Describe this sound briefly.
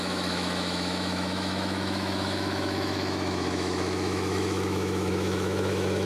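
John Deere 7920 tractor's six-cylinder turbodiesel with an open straight-pipe exhaust, running hard at steady speed under heavy load while pulling a laser land leveler through soil.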